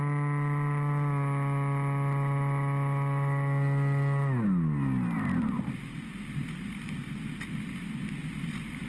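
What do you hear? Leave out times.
Turnigy L3010B-1300 brushless motor driving an APC 10x6 propeller on a foam flying wing, heard from a camera on board.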